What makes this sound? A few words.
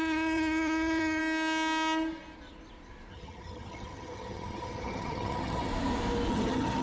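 train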